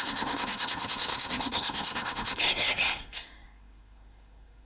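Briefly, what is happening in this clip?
Hand hacksaw cutting through a small threaded steel repair insert held in a bench vice.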